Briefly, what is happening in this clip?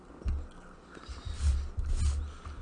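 A person chewing a mouthful of noodles close to the microphone: soft, irregular low thumps with faint clicks.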